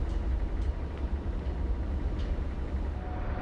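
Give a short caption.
Ferry's engines and machinery running: a steady low rumble with a constant hum.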